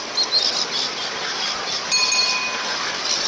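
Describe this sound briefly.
Steel wheels of a 5-inch gauge model tram train squealing against the rails on curved track, in many short, irregular high-pitched squeals.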